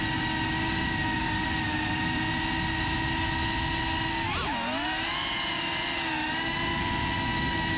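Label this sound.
drone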